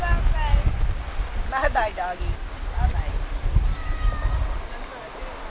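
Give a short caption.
Wind buffeting the microphone in a low rumble, with footsteps on wooden pier planks and a few short high-pitched vocal sounds from a toddler.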